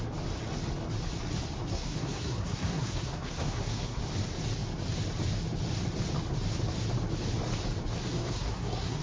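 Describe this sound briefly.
Automatic car wash heard from inside the car: water spraying and wash brushes or cloths sweeping over the windshield and body in a loud, steady rush.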